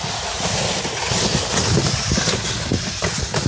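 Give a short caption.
Footsteps crunching through deep snow with a plastic sled towed behind, its hull hissing over the snow.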